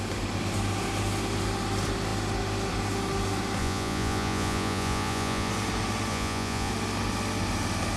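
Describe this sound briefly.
New Holland 8070 combine harvester running steadily, its diesel engine and machinery working while the unloading auger pours out harvested rice.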